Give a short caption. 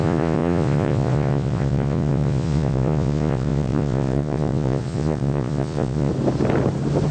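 Outboard engine of a rigid inflatable speedboat running at a steady pitch, with wind buffeting the microphone and water rushing and splashing along the hull.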